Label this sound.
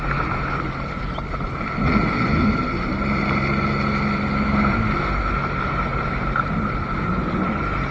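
jet ski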